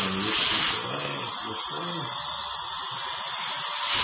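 Dentist's high-speed drill whining steadily as it cuts a tooth, a little softer from about a second in. A voice sounds briefly over it in the first two seconds.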